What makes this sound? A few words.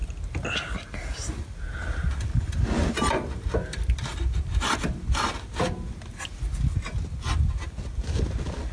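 radius arm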